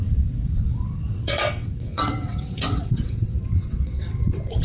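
Metal cookware being handled: a large metal tray and pots clinking and knocking several times, the sharpest clink about one and a half seconds in, with water splashing and dripping.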